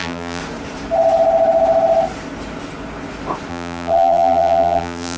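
Telephone ringing twice: a warbling, trilled ring about a second long each time, with a pause of about two seconds between the rings.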